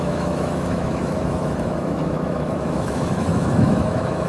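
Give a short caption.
Concrete mixer trucks' engines running steadily at idle.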